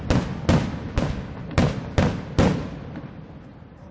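Aerial firework shells bursting overhead: six sharp bangs in about two and a half seconds, each trailing off in an echoing rumble, then the sound dies down near the end.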